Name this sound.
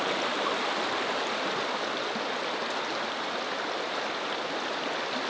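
stream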